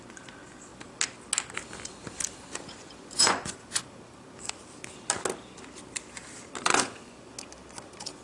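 Small hand tools clicking and clacking as they are picked up, set down and handled around an opened phone: a run of sharp light clicks, with three louder clacks in the middle.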